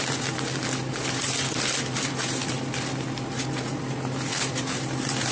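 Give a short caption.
Wrapping paper rustling and crinkling in irregular handling bursts as it is folded around a bouquet, over a steady low hum.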